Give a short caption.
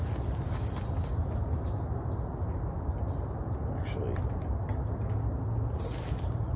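Scattered metallic clinks and rattles as a steel garden stake is knocked and worked against a chain-link fence, over a steady low rumble.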